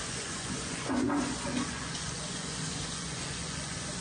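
Water running steadily, with one brief louder sound about a second in.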